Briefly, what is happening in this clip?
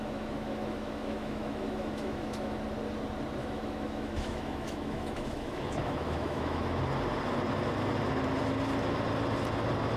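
Inside a KTR8000 diesel railcar standing at a platform with its engine idling in a steady hum.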